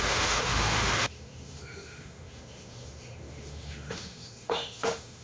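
Chicken and basil sizzling loudly in a wok during stir-frying, cut off abruptly after about a second and a half. Then faint outdoor chirping, with a few sharp knocks of a utensil on a pan near the end.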